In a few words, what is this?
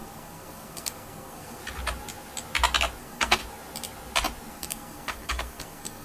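computer keyboard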